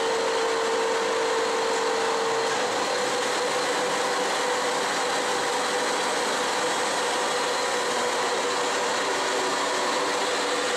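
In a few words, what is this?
gear hobbing machine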